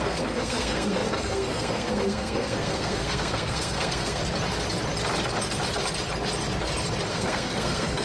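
Steady running noise of the 1877 2-4-0 side-tank steam locomotive L 509 on the move, heard from its footplate: a continuous, even rumble of wheels on rail.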